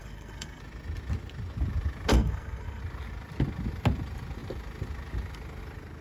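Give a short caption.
Mercedes-Benz GLA car doors.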